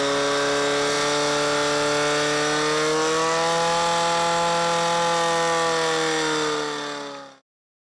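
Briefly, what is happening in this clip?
Portable fire-sport pump engine running flat out at a steady high pitch while it drives water through the hoses to the targets.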